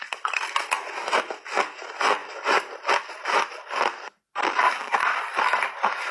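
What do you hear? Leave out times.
Close-miked chewing of crunchy refrozen ice with mixed berries.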